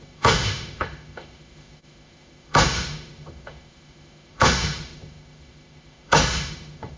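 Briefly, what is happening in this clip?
Hammer blows on a steel drift held against a heavy truck's front-axle king pin, steel on steel with a short ring after each strike.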